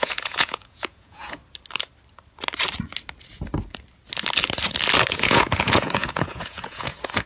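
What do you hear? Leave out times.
Foil wrapper of a baseball card pack being torn open and crinkled by hand, in three bursts of tearing and rustling.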